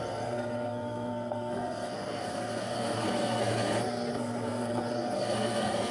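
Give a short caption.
Handheld rotary tool grinding a PVC pipe in short bursts, its pitch dipping each time it bites, with small clicks in the pauses between.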